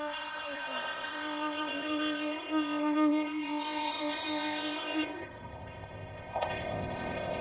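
Electric locomotive horn sounding one long, steady single-note blast for about six seconds as an express approaches the station. About a second and a half after it stops, the rushing noise of the train arriving at speed sets in.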